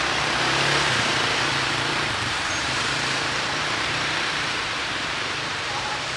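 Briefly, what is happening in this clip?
Steady rain falling on a city street, with the low hum of passing traffic.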